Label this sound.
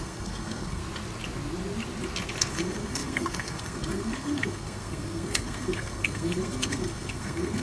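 badger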